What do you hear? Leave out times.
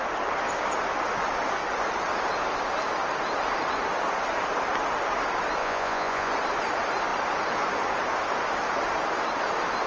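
Steady rush of a clear mountain river flowing over stones.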